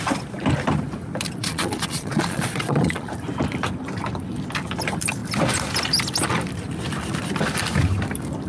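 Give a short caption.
Fillet knife cutting along the side of a small fish being filleted: scattered soft clicks and scrapes over a steady background hiss.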